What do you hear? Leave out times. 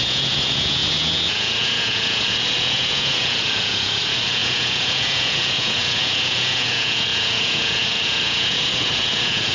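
Stihl chainsaw running at high revs while cutting a wooden post, its pitch wavering slightly under load.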